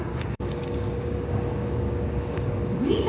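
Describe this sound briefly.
Fast-food dining room background.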